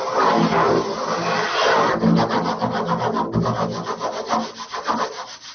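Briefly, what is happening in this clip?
Fingers rubbing across the head of a large hand-held frame drum. A few broad sweeps come first.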